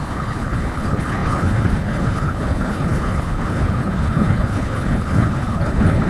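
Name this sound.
bicycle wind noise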